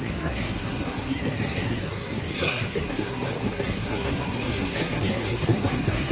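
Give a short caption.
Freight train of hopper wagons rolling past, with a steady rumble and the wheels clattering over the rail joints, with a few brief high squeals.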